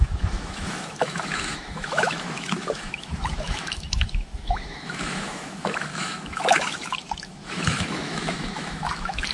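Water splashing and sloshing in irregular bursts, with small knocks scattered among them.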